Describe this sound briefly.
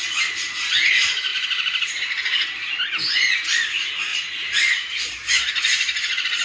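Cockatiels chirping and calling: a busy, unbroken chatter of overlapping short rising and falling calls and quick trills.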